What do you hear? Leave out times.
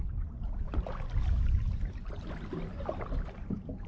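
Canoe paddle strokes in the water, with irregular splashes and drips as the blade dips and lifts, over a steady low rumble of wind on the microphone.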